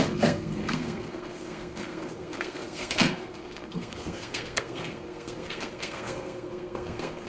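Cardboard gift box being opened by hand: light rustling, scraping and small clicks of the wrapped flaps, with one louder knock about three seconds in.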